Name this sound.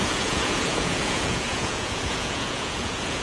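wind and waves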